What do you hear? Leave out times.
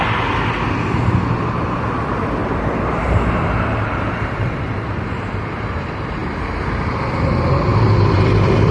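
Road traffic: a continuous wash of engine and tyre noise that swells and fades as vehicles pass.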